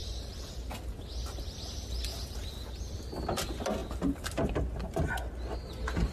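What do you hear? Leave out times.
Socket ratchet clicking in a long run of quick, even strokes while fastening a new car battery in place, with a few sharp knocks of the battery and tools before and after.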